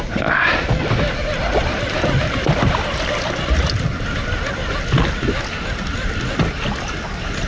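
Water slapping against the hull of a drifting boat, with scattered knocks and clicks.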